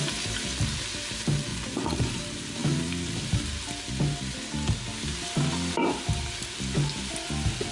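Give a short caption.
Chopped onion hitting hot olive oil in an Instant Pot's stainless steel inner pot on the sauté setting: a sudden loud sizzle as it lands, settling into a steady sizzle.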